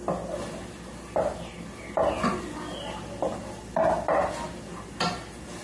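Wooden spoon scraping and knocking against a stainless steel saucepan, stirring chopped tomatoes, peppers and onion as they sauté in olive oil. The strokes come irregularly, with the two loudest knocks close together a little past the middle.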